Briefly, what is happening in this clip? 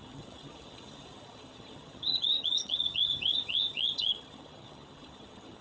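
Blue-and-white flycatcher singing.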